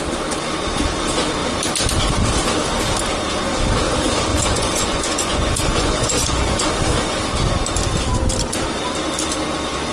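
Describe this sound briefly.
Scattered clicks and light clatter of plastic and sheet-metal parts being handled as an HP LaserJet 4515/M4555 fuser assembly is taken apart by hand, over a steady background hum.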